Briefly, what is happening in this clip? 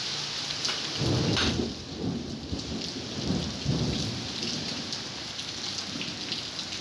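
Steady rain falling.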